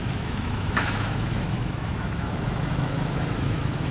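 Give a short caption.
Steady hiss of rain with a low hum of street traffic.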